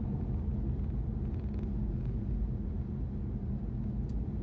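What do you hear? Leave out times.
BMW M240i's turbocharged 3.0-litre straight-six at track speed, heard from inside the closed cabin over tyre and road rumble.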